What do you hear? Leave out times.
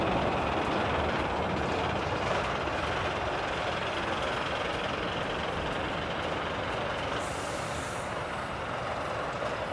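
Boeing 787-8 airliner landing and rolling out.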